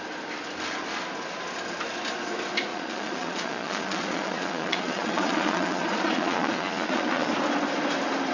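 Interior running sound of a PCC streetcar under way: a steady rumble and rattle of the car body, with a few sharp clicks from the wheels on the track. From about four seconds in, a traction-motor hum comes up and rises in pitch as the car gets louder and picks up speed.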